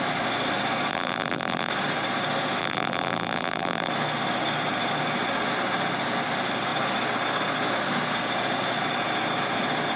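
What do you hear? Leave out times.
Shopsmith running as a lathe, its motor and drive giving a steady, even running sound with a high whine as it spins a stainless steel rod being polished.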